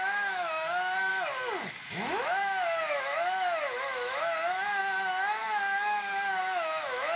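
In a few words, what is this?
grinder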